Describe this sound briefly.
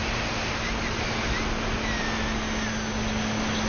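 Radio-control airplane's motor running at a steady pitch, heard from a camera mounted on the plane, with wind rushing over the microphone in flight.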